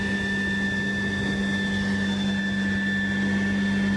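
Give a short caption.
Sapphire 870 truck-mounted carpet cleaning unit starting up.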